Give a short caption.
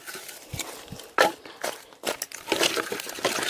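Dry firewood sticks being gathered.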